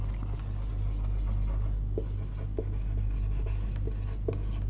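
Marker pen writing on a whiteboard: a run of short, high-pitched squeaky strokes with brief pauses between words.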